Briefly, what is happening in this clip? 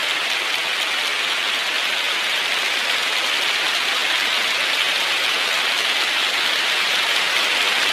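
Audience applauding: a steady, dense clapping that holds at one level throughout.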